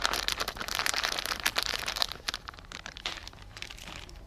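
Thin clear plastic bag crinkling and rustling in the hands as sliced garlic is shaken out of it into a pot. The crinkling is dense for about two and a half seconds, then thins to a few light rustles and stops near the end.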